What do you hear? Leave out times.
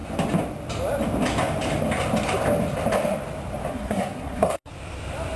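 Cattle hooves knocking and clattering on a livestock trailer's ramp and floor as longhorns are loaded, over indistinct voices and a low steady hum.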